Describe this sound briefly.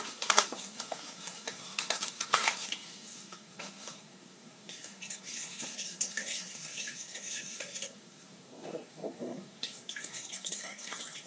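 Glassware and a spoon handled on a kitchen counter.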